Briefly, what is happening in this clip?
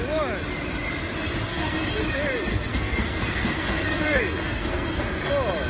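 Freight train of autorack and intermodal well cars rolling past close by: a steady heavy rumble of steel wheels on rail, with frequent short squeaks and squeals from the wheels throughout.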